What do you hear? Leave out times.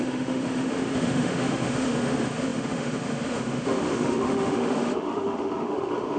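A high-carbon steel knife blade being ground on electric grinders.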